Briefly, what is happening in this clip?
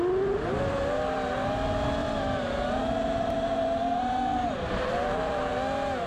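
Five-inch FPV racing quadcopter's brushless motors and propellers whining, the pitch sliding up and down as the throttle changes, with wind rushing over the onboard camera.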